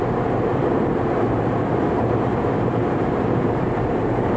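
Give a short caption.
Tokyo Metro 03 series train heard from inside the car: steady rolling noise of the wheels on the rails.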